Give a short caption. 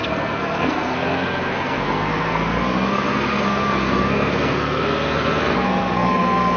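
Wheel loader's diesel engine running while the machine drives, heard from the driver's seat, with a whine above the engine. The engine note steps up and down several times as it changes speed.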